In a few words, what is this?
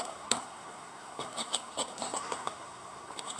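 ticks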